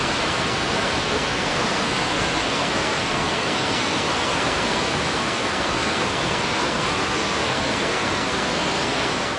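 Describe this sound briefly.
Steady rushing of a tall waterfall, an even wash of falling water.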